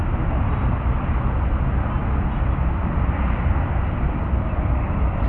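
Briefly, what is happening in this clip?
Steady rumbling outdoor noise of distant expressway traffic, mixed with wind buffeting the microphone.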